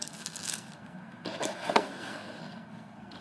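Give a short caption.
Plastic packaging bags and cardboard boxes being handled during an unboxing.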